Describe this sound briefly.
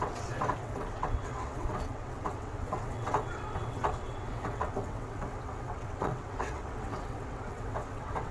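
Wooden spatula stirring a thick masala gravy with boiled beans in a nonstick pan: faint, irregular soft taps and scrapes.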